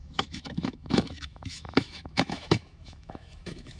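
Handling noise from a glass tumbler and the cardboard glassware boxes around it: a string of irregular knocks, clicks and scrapes, the loudest about one to three seconds in.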